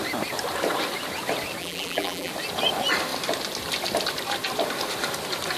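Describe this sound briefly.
Juvenile mute swans calling softly on the water, short calls scattered among many small clicks and splashes from the birds feeding at the surface.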